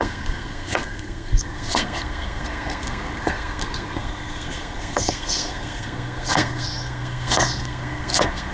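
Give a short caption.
Cleaver chopping bamboo shoot strips on a wooden cutting board: a dozen or so sharp knocks at uneven intervals.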